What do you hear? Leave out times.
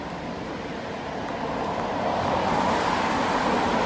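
Road traffic: vehicles passing one after another, each swelling and fading.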